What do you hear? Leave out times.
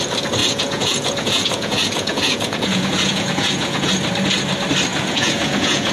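Old black Ruston single-cylinder diesel engine running steadily with a fast rhythmic chugging clatter, driving a wheat grinding mill through its flywheel and flat belt.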